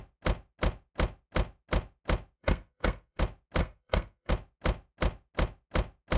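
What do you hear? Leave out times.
Car door shutting with a thunk.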